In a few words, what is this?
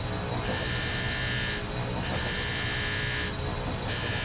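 bench grinder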